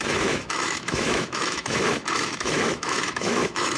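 Tupperware Power Chef pull-string chopper worked in quick repeated pulls, about two a second. Each pull is a short whirr of the cord and the blades spinning through cooked chicken, shredding it.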